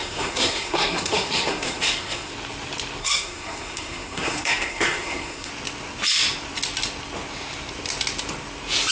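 Metal spoon stirring cooked rice in a metal pot: a run of soft scrapes and clicks, with a few short squeaks as the spoon drags on the pot, the loudest about two-thirds of the way in.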